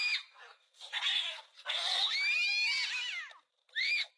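Cats fighting: harsh hissing and yowling. There is a short yowl at the start, a longer hiss, then a longer wavering yowl from about two seconds in, and another short yowl near the end.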